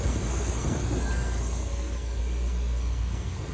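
Small-block V8 of a 1976 Corvette Stingray idling steadily on its freshly rebuilt Quadrajet four-barrel carburetor, the engine still cold.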